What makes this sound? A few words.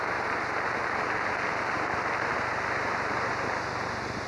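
applause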